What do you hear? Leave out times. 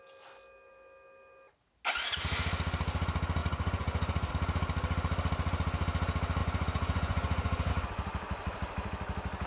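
Stock 2021 Honda Trail 125's single-cylinder 125 cc engine starting, heard close at its stock exhaust with the spark arrestor fitted.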